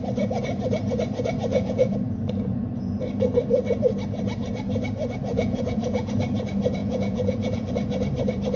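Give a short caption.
Metal spatula scraping and stirring fungal mycelium against the mesh of a plastic coffee strainer, a rapid rasping stroke after stroke.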